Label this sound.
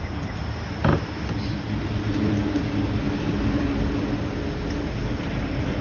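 door trim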